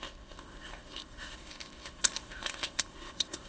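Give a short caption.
Close-up, quiet eating sounds: chewing and crunching a foil-wrapped candy bar, with small wet clicks throughout.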